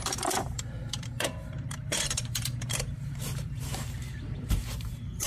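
Irregular metallic clinks and clicks of hand tools as a socket and extension are picked up off the gravel and fitted to a worn Snap-on ratchet on a lug nut, with a quick run of clicks about one and a half seconds in.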